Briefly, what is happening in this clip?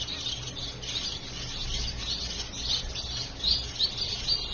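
Caged zebra finches calling together: a dense, continuous chatter of short, high chirps.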